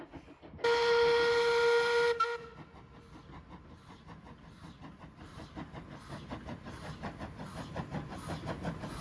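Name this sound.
steam locomotive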